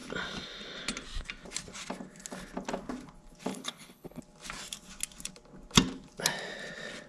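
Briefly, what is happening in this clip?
Small metallic clicks and scraping as a radiator hose clamp is worked loose by hand and tool: a few sharp clicks, with two short stretches of rubbing and rustling among the hoses and fairing.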